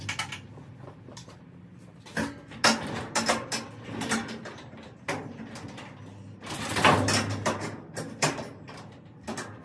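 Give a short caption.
Metal sectional garage door being worked on and moved by hand: scattered clanks and clicks, with two longer rattling runs as the door shifts in its tracks.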